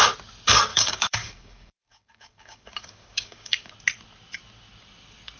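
Snake Spray liquid candy spray bottle pumped into the mouth: a short hiss, then four quick sharp spritzes within about a second. These are followed by scattered faint clicks of the plastic pump bottle being handled.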